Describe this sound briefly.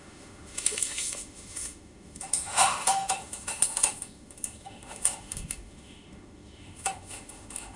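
Galvanized square hollow steel pipe being handled and shifted against other pipe offcuts: light metallic clinks and scrapes with a short ring, in several brief clusters.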